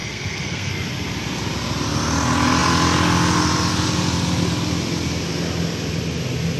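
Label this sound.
vehicle engine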